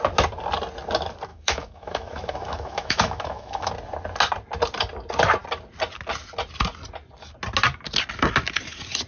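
Sizzix die-cutting machine in use: the plastic cutting plates clack and tap as they are loaded, cranked through the rollers and taken out again, in a run of irregular sharp clicks.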